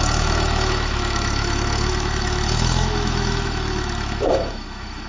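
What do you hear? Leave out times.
Mahindra Arjun 555 DI tractor's four-cylinder diesel engine labouring in deep mud, its revs rising and falling as the wheels churn. The sound drops out briefly a few times.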